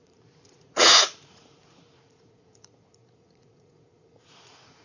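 A single loud, sharp slurp of coffee from a cupping spoon about a second in, lasting about a quarter second: the forceful aspiration used in coffee cupping to spray the coffee across the palate. A fainter breathy sound follows near the end.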